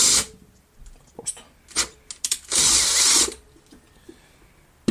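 Cordless drill running in two short bursts, one at the start and one about three seconds in, turning an M8 extractor bolt into a Moto Guzzi alternator rotor to press it off its shaft. Light clicks and knocks of tool on metal come between and after the bursts.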